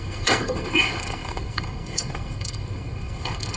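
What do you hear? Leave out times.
A ratchet and socket on a 14 mm engine bolt.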